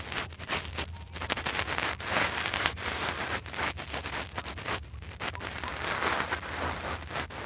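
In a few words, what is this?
phone speaker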